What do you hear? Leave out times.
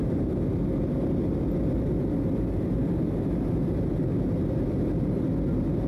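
Steady cabin noise of an Airbus A320neo in flight, heard inside the cabin: an even low roar of engines and rushing air, with a faint steady hum.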